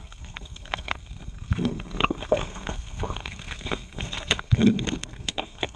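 Muffled underwater knocks and clicks as a speargun and hand scrape and tap against reef rock while digging into a hole, with two dull thumps, about two seconds in and again near five seconds.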